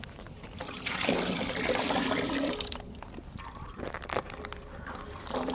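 Milk pouring from a plastic packet into a large metal pot, a splashing trickle for about two seconds starting about half a second in, then quieter with a few small handling clicks.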